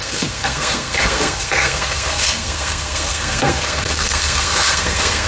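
Wooden spoon stirring rice through a thick tomato sofrito in a non-stick pan: faint frying sizzle with scattered light scraping ticks, and one sharper tick about three and a half seconds in. The rice is being sautéed in the sofrito so it takes up the flavours.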